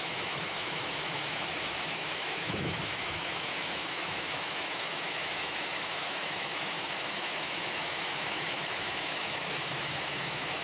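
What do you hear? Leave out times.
Water pouring over a small weir in an irrigation canal into the pool below: a constant, even rushing.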